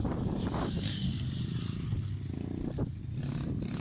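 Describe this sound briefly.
Small single-cylinder four-stroke pit bike engine revving, its pitch rising and falling as the rider works the throttle round the track, with wind buffeting the microphone.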